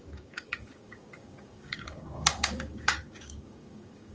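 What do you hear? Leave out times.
Plastic toy train engine being handled and taken apart with a screwdriver on a tabletop: scattered small clicks and taps of plastic parts.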